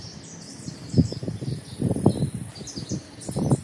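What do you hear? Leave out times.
Hands crumbling and rubbing punkwood into powder: an irregular run of soft crackles and scratches, with birds chirping faintly throughout.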